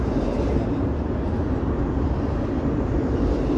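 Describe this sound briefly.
Double-stack intermodal container freight train rolling past: a steady rumble of steel wheels on the rails, with a repeated clickety-clack of wheels over rail joints.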